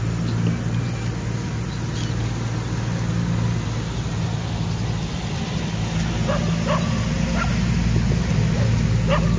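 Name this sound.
airgun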